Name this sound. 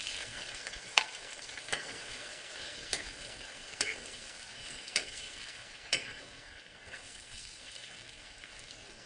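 frying vegetables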